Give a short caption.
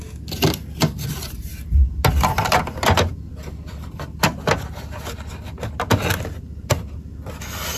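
Lego plastic bricks being handled: the roof plate of a Lego building is set back on, with scattered clicks, knocks and rubbing of plastic on plastic.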